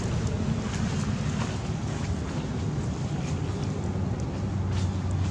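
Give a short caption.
Steady wind buffeting the microphone: a low rumble under an even hiss.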